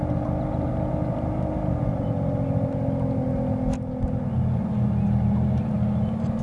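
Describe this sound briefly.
Motorboat engine running steadily, its pitch stepping down a few times as it slows.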